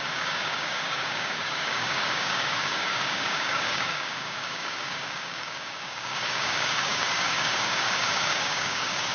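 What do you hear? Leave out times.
Blowtorch flame hissing steadily.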